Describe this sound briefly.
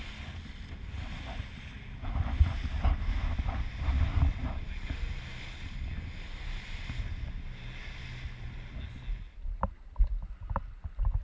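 Wind buffeting an action camera's microphone and water rushing past the hull of a rigid inflatable boat running at speed, with a deep rumble.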